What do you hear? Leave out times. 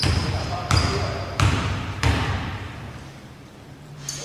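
Basketball bouncing on a hardwood court during free throws, each bounce a sharp knock echoing around a large, almost empty arena, with a few short high squeaks and indistinct players' voices between them.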